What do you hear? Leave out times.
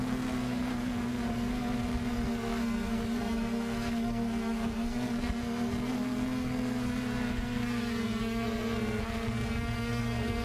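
Multirotor drone's electric motors and propellers buzzing in flight, a steady pitched hum.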